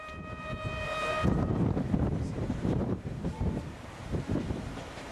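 A train horn sounds one steady blast that ends about one and a half seconds in. Then the moving train runs with a low rumble and rattling, which cuts off suddenly just before the end.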